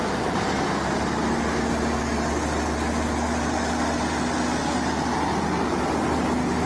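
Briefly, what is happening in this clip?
Heavy diesel trucks pulling long trailers run past at close range, a steady low engine note over tyre and road noise.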